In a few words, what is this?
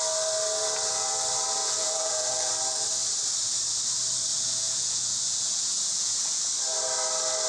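horn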